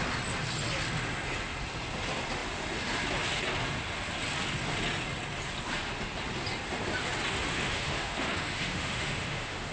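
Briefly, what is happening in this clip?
Passenger coaches of an arriving train rolling past at low speed.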